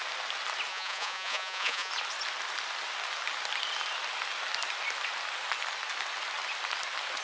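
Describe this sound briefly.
Steady dry scratching with many small crackles: an oil stick rubbed over rough watercolour paper.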